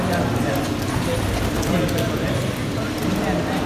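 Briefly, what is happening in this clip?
Indistinct voices of people talking, with a few light scattered clicks.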